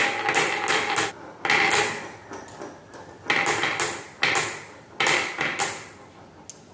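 Glass marbles rolling down a wavy groove in a painted wooden board and clicking against one another as they bunch up in the queue. The clicking comes in several bursts and dies away near the end.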